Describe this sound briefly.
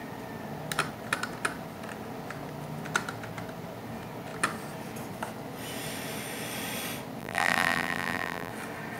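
Scattered clicks of a computer keyboard and mouse.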